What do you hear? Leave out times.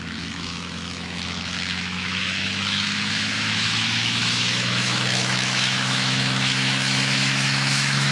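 P-51D Mustang's Packard-built Merlin V12 engine and propeller making a flypast.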